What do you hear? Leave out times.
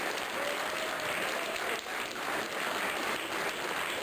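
Audience applauding steadily, many hands clapping, with a few voices calling out over it.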